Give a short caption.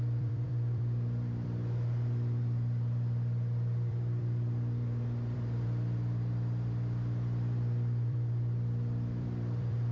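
Cessna 310Q twin piston engines and propellers droning steadily in a cruise climb, heard from the cockpit.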